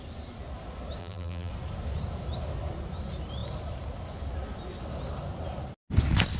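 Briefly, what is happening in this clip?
Outdoor park ambience while walking.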